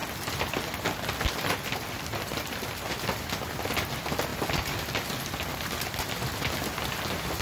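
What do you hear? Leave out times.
Hailstorm: hailstones pelting down in a dense, unbroken patter of countless small hits, steady throughout.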